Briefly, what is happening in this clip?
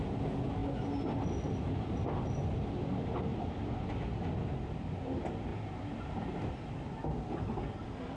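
Railway carriage running on the line, heard from on board: a steady rumble with knocks and clanks from the wheels and couplings.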